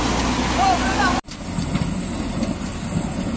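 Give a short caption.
Diesel engine of a Mitsubishi Canter dump truck loaded with stones revving under load as it labours up out of a river.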